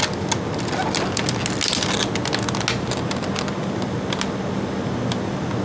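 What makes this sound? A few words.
plastic packaging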